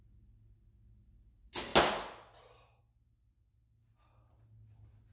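Mathews compound bow shot: two sharp cracks a fraction of a second apart about one and a half seconds in, the string snapping forward on release and then the arrow striking the target, dying away within about a second.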